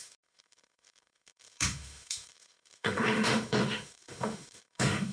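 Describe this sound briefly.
K'nex plastic rods and connectors being handled, pulled apart and set down on a wooden tabletop.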